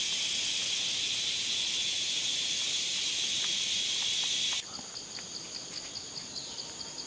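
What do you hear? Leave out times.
Jungle insect chorus.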